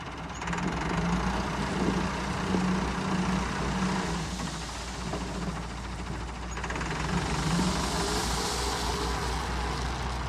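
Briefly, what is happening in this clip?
Massey Ferguson tractor's diesel engine running and working under load, its pitch rising and falling as the front loader is driven and raised. Several short rushes of noise cut across it.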